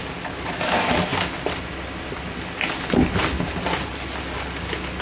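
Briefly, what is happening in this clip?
Clear plastic wrapping crinkling and rustling as a computer power supply is pulled out of its bag and box.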